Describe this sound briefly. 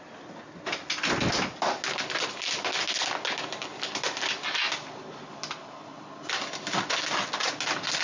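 Plastic bag of dried fried tofu (Matsuyama-age) crinkling as it is handled, in bursts of crisp crackling.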